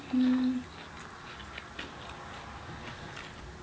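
A person humming with mouth closed while eating: two short hums, the second lower and a little longer, in the first second. Faint clicks of a fork on a plate follow.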